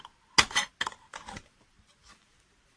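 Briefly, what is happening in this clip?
Metal twist-off lids being screwed tight onto hot glass jars of marinated cucumbers.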